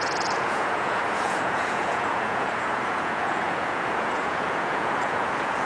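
Steady outdoor background noise: an even hiss at a constant level, with no engine running and no distinct knocks or clicks.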